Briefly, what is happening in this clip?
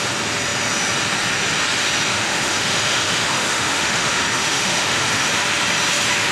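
A-10 Thunderbolt II's twin TF34 turbofan engines running on the ground close by: a steady loud jet whine over a broad roar.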